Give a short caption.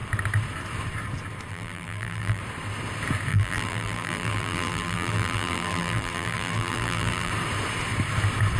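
Snowboard riding down through snow: a continuous rushing hiss of the board sliding and turning, with a low rumble from the body-mounted camera.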